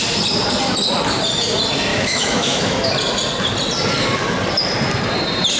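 Basketball dribbled on a hardwood gym floor, with rubber sneaker soles squeaking as players shift, over echoing voices in the hall.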